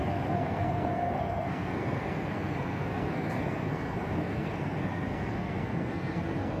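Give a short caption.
Cabin noise inside an underground metro train running through a tunnel: a steady rumble and rushing.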